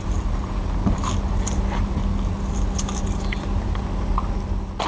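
Steady low rumble with a faint steady hum, over which fishing tackle clicks and rattles lightly a few times as a caught fish is handled on the lure. The sound cuts off abruptly at the very end.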